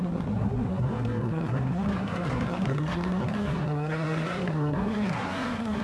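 Drag racing car's engine revving hard, very loud, its pitch climbing about two and a half seconds in and again near the end as the car pulls away.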